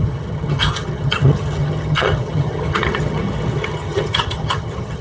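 Scattered small clicks and scrapes of a small screwdriver working at the metal 510 connector of a VooPoo Drag 2 box mod as it is pried loose. The sharpest click comes about two seconds in.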